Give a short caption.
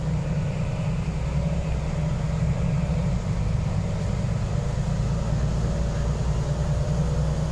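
City bus driving along a wet road, heard from inside the passenger cabin: a steady low rumble from the engine and running gear, under a hiss of tyres on the wet surface.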